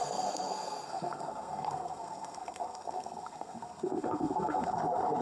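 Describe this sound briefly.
Scuba diver breathing through a regulator underwater: a short, high hiss on each inhale.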